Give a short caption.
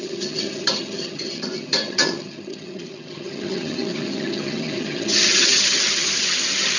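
Metal ladle stirring and clanking in a wok over a gas wok burner, with a steady hum underneath.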